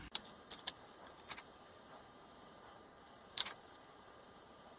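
Scattered small clicks and light metallic knocks from inside a Smiths vertical gyro unit as it is tilted by hand: a few in the first second and a half, and a louder one about three and a half seconds in. It is an abnormal rattle from the shock-damaged unit, whose source inside the owner cannot yet find.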